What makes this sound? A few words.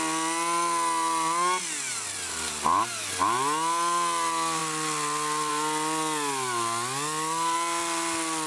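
pole saw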